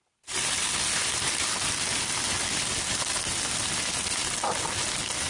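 Bread halwa sizzling in a nonstick pan as it is stirred with a silicone spatula, with small crackles through the sizzle. It starts abruptly about half a second in and cuts off shortly before the end.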